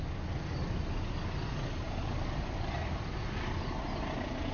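Freight train rolling past at a distance: a steady low rumble of wagons on the track.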